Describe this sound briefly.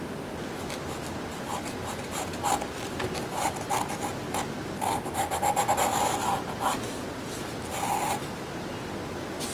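Soft black charcoal pencil scratching across gesso-coated paper, coming in short runs of quick strokes separated by pauses.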